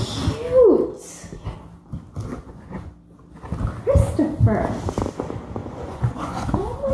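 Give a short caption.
A woman's excited wordless vocal sounds: several gliding pitched cries of delight.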